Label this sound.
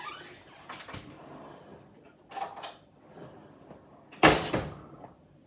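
kitchen drawer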